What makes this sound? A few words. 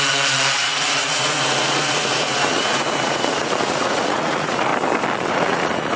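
drone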